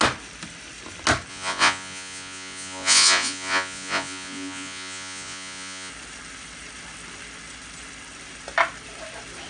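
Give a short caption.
Sharp knocks and clicks of a wooden spoon against a large nonstick frying pan.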